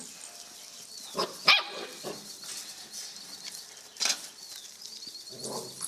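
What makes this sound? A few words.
puppy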